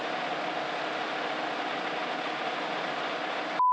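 An engine idling steadily with a low hum. Near the end it cuts off suddenly and a loud steady 1 kHz test tone begins.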